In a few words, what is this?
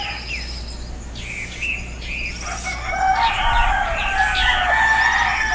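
rooster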